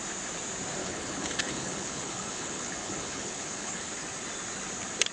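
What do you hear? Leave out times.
Nighttime tropical insect chorus: a steady, high-pitched shrill drone.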